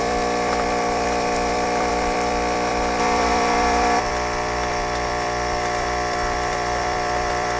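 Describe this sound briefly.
Tassimo pod coffee machine's pump humming steadily as it dispenses coffee into a mug.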